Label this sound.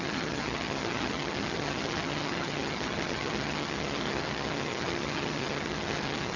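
waterfall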